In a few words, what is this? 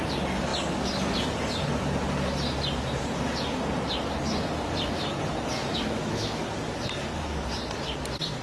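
bird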